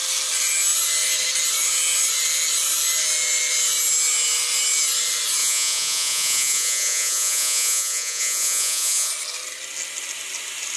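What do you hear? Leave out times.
Electric grinder running with a steady whine while a knife blade is held against the wheel, giving a continuous hissing grind.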